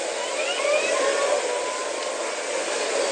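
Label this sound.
hiss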